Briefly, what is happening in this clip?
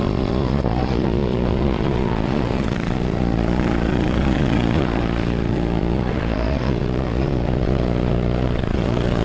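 Sodi kart's engine, recorded onboard, revving up and dropping back again and again as the kart laps the track, over a steady hiss of noise.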